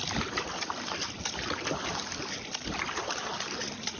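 Kayak paddle strokes in river water: the blades dipping and pulling, with a steady wash of water and many small splashes and drips falling off the blades.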